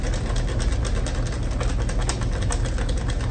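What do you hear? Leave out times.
A wire whisk beating a raw egg in a small bowl, clicking rapidly and steadily against the bowl's sides to blend an egg wash, over a steady low hum.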